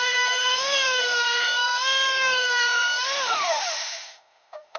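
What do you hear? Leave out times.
DeWalt benchtop thickness planer running with a high whine, its pitch sagging each time a mulberry board feeds through the cutterhead and recovering between passes.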